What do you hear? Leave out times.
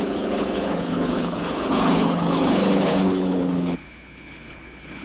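Twin-engine propeller airplane in flight: its piston engines drone steadily, with several slightly wavering engine tones, heard on an old TV soundtrack.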